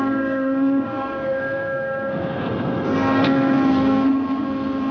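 Arctic Cat Mountain Cat snowmobile's two-stroke engine running at steady high revs under load on a climb. About two seconds in, the engine note briefly fades into a rushing noise, then comes back louder.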